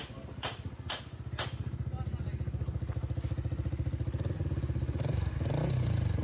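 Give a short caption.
Yamaha R15 V4's single-cylinder engine idling.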